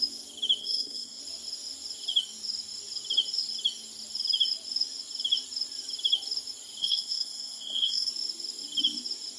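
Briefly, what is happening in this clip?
Crickets and other night insects calling.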